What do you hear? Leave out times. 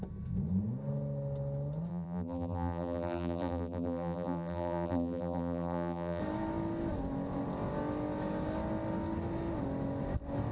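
2019 Ford GT's twin-turbo V6 launching from a standstill and accelerating flat out through the gears, heard from on board. The engine pitch climbs and drops at each upshift.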